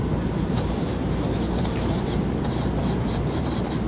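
Paintbrush working oil paint onto a canvas: short, faint strokes that come irregularly.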